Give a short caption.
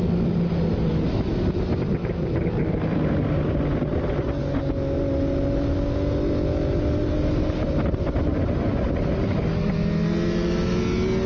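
Triumph Speed Triple RS three-cylinder engine pulling hard on track. Its pitch climbs through the revs and drops back at each gear change, over a constant rush of noise.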